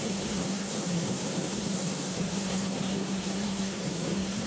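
Steady hiss of compressed air from the plural-component spray gun, with a constant low hum from the running Graco E-XP2 proportioner underneath.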